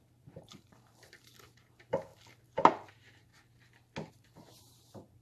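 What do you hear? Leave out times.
Irregular knocks and clicks, like things being handled.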